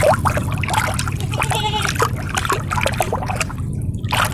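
Pond water splashing and lapping around swimmers moving in it, a run of small irregular splashes and drips.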